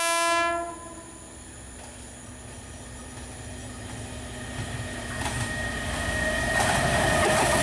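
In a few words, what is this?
train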